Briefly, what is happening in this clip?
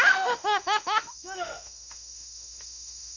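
Steady high-pitched insect chorus, crickets or cicadas.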